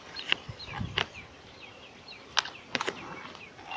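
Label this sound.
insect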